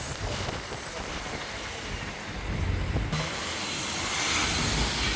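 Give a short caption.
Traffic and engine rumble from the open top deck of a moving double-decker bus, with wind noise on the microphone.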